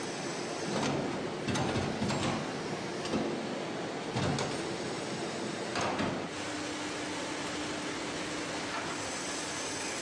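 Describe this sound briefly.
Factory floor noise on a motorcycle production line.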